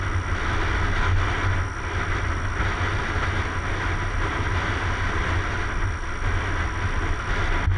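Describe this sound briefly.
Steady wind rush on the microphone with tyre noise and a low rumble as a mountain bike rolls along a paved road.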